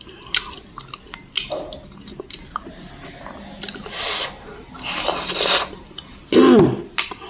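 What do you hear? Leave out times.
Close-up eating sounds of spicy meatball soup: wet chewing and biting of meatballs and beef with many small mouth clicks.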